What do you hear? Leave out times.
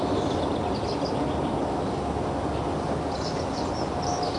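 Steady low rushing background noise, with small birds chirping now and then.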